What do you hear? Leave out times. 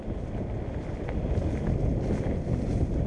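Wind buffeting the camera microphone and tyre rumble from a mountain bike descending a dirt trail at speed, a steady low rushing noise with a few sharp knocks.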